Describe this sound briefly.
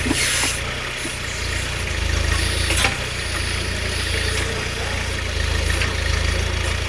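Small 4x4 tractor's engine running steadily as it powers a rear hydraulic backhoe digging soil.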